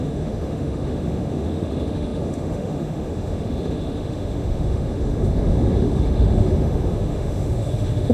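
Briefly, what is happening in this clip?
Night ambience at a bush waterhole: insects calling.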